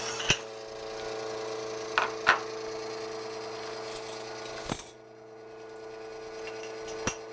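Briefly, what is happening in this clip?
Scattered clicks and knocks as the portafilter and cups are handled at an espresso machine.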